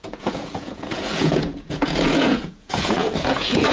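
Hands rummaging inside a cardboard box, cardboard and packed products scraping, rustling and knocking against each other, in two spells with a short break about two and a half seconds in.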